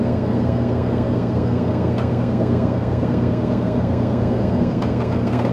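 Steady low machine hum in a small room, with a few faint light clicks of small plastic model parts being handled, once about one and a half seconds in and a cluster near the end.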